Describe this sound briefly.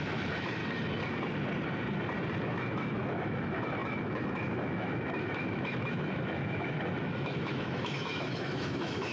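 Freight wagons of a goods train rolling past close by, with a steady, loud rumble and rattle of wheels on the rails and a thin high squeal running under it. The wagons end with the brake van.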